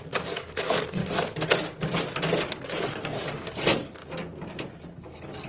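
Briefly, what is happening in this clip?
Steel fish tape being fed off its plastic reel and pushed down inside a wall cavity, toward a hole in the bottom plate.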